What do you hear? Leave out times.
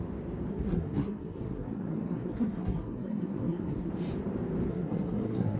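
Steady low road and tyre rumble inside the cabin of a Tesla electric car cruising on an open road, with a few faint clicks.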